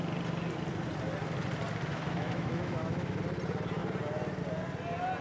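Street traffic: small motor engines running close by, one swelling louder for about a second partway through, with voices in the background.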